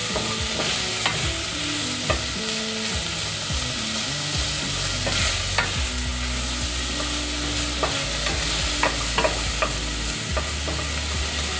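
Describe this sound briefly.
Chopped bacon sizzling and frying in hot oil in a stainless steel pot.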